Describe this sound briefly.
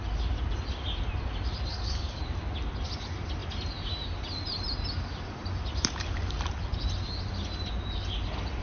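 Outdoor ambience: a steady low rumble with small birds chirping now and then, and a few brief scratchy rustles.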